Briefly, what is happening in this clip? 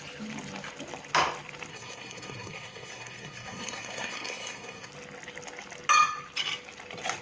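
Stainless steel ladle stirring a thick coconut-paste chicken curry, scraping and knocking against the pot. A low sizzle from the curry runs under the first part, with two sharp knocks.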